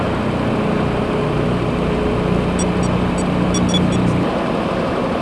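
Boeing C-17 Globemaster III's four turbofan engines running at low power as it taxis after landing: a steady low hum.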